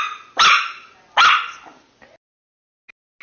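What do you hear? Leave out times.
Boston Terrier puppy barking.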